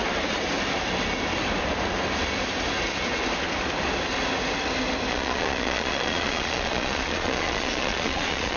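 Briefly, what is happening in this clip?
Freight train cars rolling past close by: a steady rumble of steel wheels on rail with clickety-clack over the rail joints and a few faint wheel squeals.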